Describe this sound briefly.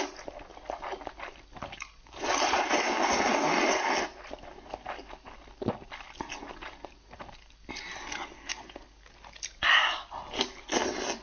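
Person slurping luosifen rice noodles from a spicy broth in long noisy pulls.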